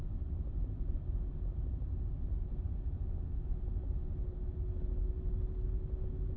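A car driving slowly on a sealed road, heard from inside the vehicle: a steady low rumble of engine and tyres, with a faint constant hum over it.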